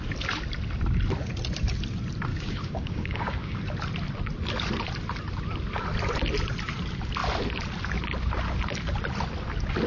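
Kayak paddle blades dipping and splashing in the water, with irregular drips and water lapping against the plastic hull, over a steady low rumble. There is one louder thump about half a second in.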